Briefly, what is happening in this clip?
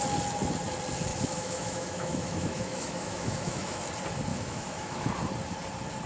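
Köf II small diesel shunting locomotive running at low speed. Its engine note carries a steady whine and grows gradually quieter.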